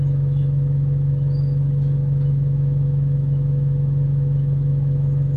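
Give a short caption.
Single-deck bus's diesel engine idling while the bus stands, heard inside the saloon.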